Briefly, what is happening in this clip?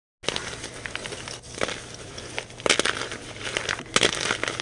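Hands crushing and squeezing soft, powdery gym chalk, a dusty crunching and crackling.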